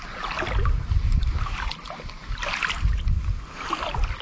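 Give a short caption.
Wind buffeting the microphone in gusts, with water sloshing and splashing around a wading angler.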